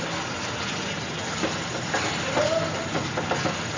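A wooden spatula stirring ridge gourd curry in a non-stick pan, with light knocks and scrapes against the pan from about one and a half seconds in, over a steady hiss from the simmering pan.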